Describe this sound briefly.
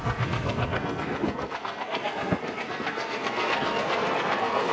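Indian Railways diesel locomotive hauling a passenger train.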